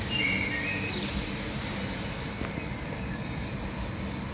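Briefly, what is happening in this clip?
Outdoor ambience of a steady background hiss.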